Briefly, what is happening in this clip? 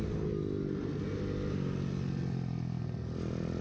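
Pit bike engine heard on board at full riding speed, its pitch dropping and climbing again several times as the rider rolls off and gets back on the throttle through the track's corners.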